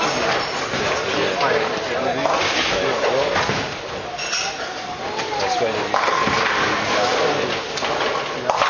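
Bowling alley hubbub: a steady chatter of many voices, with scattered clinks and a sharp clatter of pins near the end.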